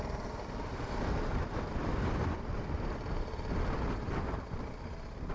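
Strong wind buffeting the microphone in uneven gusts, over a motorcycle engine running. The wind gets louder about one and a half seconds in.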